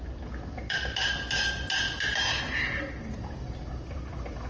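A metal spoon clinking and scraping against a small stainless-steel saucepan as sauce is spooned out, with five or six sharp ringing clinks between about one and two and a half seconds in.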